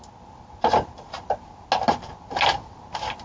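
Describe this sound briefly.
Scattered light clicks and knocks of hands handling things on a painting work table.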